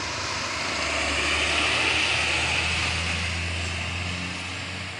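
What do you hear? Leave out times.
Heavy vehicles passing close on a road.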